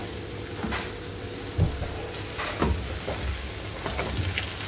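Eggs frying in a pan: a soft, steady sizzle with fine crackles and a few light knocks about two and three seconds in.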